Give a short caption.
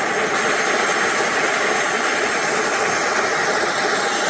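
Kubota ER470 combine harvester's diesel engine running steadily close by, with its grain unloading auger swung out over a truck.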